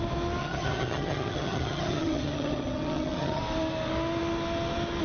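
Honda CB600F Hornet's inline-four engine running at steady high revs while riding, heard onboard over wind rush; the engine note dips slightly about two seconds in.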